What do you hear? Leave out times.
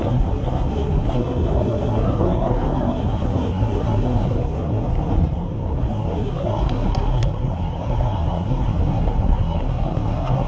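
A motor vehicle driving, with steady engine and road noise.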